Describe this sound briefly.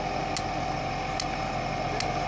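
Farm tractor engine running steadily at low speed.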